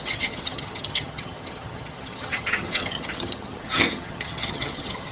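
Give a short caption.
Fallow parrotlet's beak picking, nibbling and crunching at a wooden foraging kabob and the seeds hidden in it: faint, irregular clicks and crackles that come in bunches.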